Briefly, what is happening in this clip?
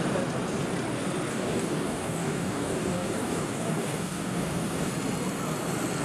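Steady background din of a busy exhibition hall, an even wash of noise with no distinct events.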